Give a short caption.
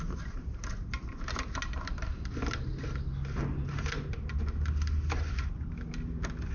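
Scattered light clicks, taps and rattles of hands handling and feeding a power wire along a Power-Pole's hydraulic tube, over a low steady background rumble.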